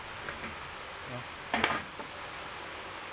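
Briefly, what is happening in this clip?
A few scattered knocks of wood and tools.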